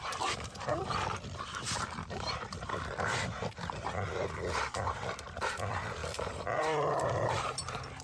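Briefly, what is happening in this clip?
Several Cane Corsos growling as they tug and bite at a stick together.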